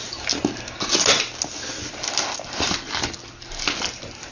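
Box cutter slitting the packing tape on a cardboard box, with the tape tearing and the cardboard scraping and rustling as the box is handled and tipped: a run of faint scrapes and taps, the sharpest about a second in.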